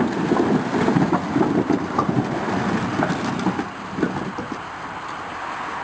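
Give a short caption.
A dump truck's engine runs its hydraulic hoist as the bed tips up, and a load of cut firewood logs slides out and tumbles onto a pile.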